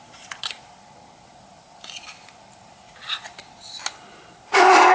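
Anker Soundcore Life P2 plastic earbud charging case being handled: a few faint clicks and rubs, then a loud, harsh scrape lasting about half a second near the end.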